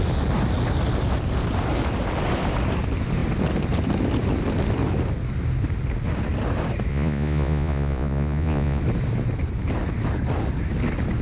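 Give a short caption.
Wind buffeting a moving action camera's microphone while skiing downhill, mixed with the hiss and scrape of skis running over spring snow.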